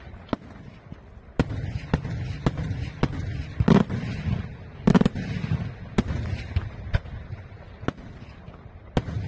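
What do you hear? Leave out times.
Daytime fireworks display: aerial shells bursting overhead in a rapid, continuous run of bangs.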